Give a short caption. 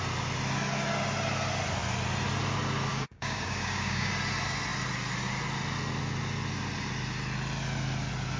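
Toro zero-turn riding mower running steadily while mowing grass, its engine note holding even, with two instants where the sound drops out.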